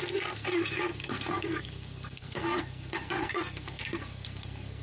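Steel ladle stirring cumin seeds in hot groundnut oil in a metal pot, scraping and clinking against the pot in bursts over the crackle of frying.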